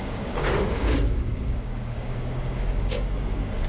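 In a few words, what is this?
car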